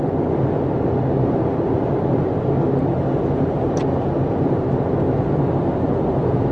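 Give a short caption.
Steady road and engine noise heard inside a car's cabin while cruising on the interstate at highway speed.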